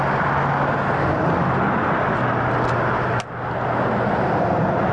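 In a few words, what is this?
traffic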